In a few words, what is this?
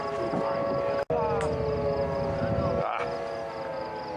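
warning siren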